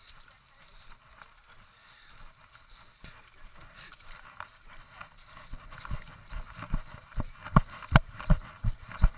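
Running footsteps on a dirt trail, heard through a handheld camera as regular thumps about three a second, starting about six seconds in; before that only quieter, scattered sounds.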